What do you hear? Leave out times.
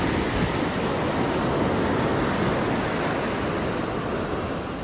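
Ocean surf breaking and washing up the beach, swelling and easing several times, with wind buffeting the microphone.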